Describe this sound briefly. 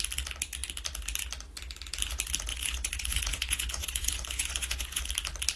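Continuous fast typing on a mechanical computer keyboard: a dense clatter of key presses, broken by a handful of brief pauses.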